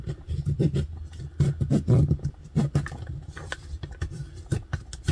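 Bone folder creasing the fold of a plastic transparency envelope: a run of soft, uneven scrapes and clicks as it is pressed and drawn along the edge over a cutting mat.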